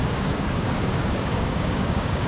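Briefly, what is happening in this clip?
Steady, loud rush of a fast whitewater river running over rocks.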